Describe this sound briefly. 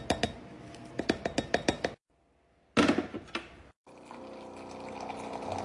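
Bone broth powder shaken from a canister into a glass measuring cup: a quick, even run of clicks and rattles. After a short clatter, a hot water dispenser pours a stream into the glass cup, a steady filling sound that slowly grows louder.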